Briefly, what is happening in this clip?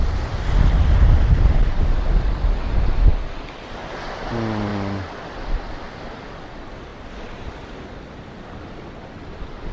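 Surf washing up a sandy beach.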